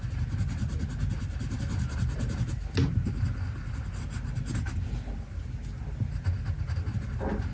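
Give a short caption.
Wax-core coloured pencil (Leo&Leo Carbon Line) scratching faintly on paper in quick, short colouring strokes.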